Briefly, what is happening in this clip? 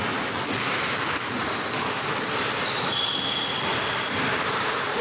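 Basketball being dribbled on a hardwood gym floor, repeated bounces, with short high sneaker squeaks now and then.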